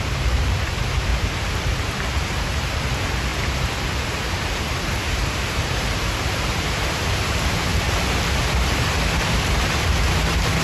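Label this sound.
rain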